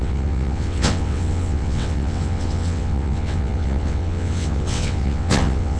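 A boat engine running with a steady low drone. Two sharp knocks cut through it, one about a second in and another near the end.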